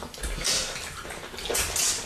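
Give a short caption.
Soft, wet eating sounds from fufu with slimy okra soup being eaten by hand: short squelches and mouth smacks at irregular moments.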